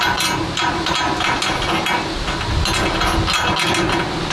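Steel bolt and nut clicking and rattling against a steel cart frame as they are worked through a bracket hole by hand: a run of irregular small metallic clicks.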